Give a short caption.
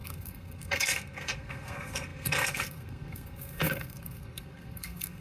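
Boiled crab legs being cracked and snapped apart by hand: short crunches of shell.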